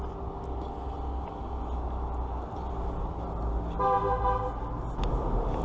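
A vehicle horn honks once, briefly, about four seconds in, over a steady low rumble of traffic.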